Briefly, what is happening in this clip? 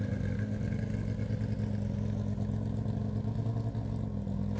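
Tuthill-prepared Porsche 997 GT3 R-GT rally car's 3.8-litre flat-six idling loudly.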